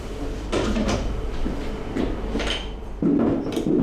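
Knocks and clatter from behind a bar as a bottle of juice is fetched from an under-counter cabinet and set down: a cabinet door opening and closing and glass clinking, several separate knocks with the loudest about three seconds in.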